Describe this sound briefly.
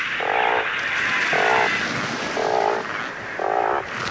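Sea lion and imperial cormorant colony calling: a dense, continuous din of high calls.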